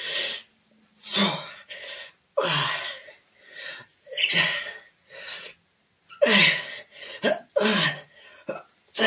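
A man's sharp, grunting exhales of effort, one with each rep of sandbag bicep curls, coming about once a second and each falling in pitch.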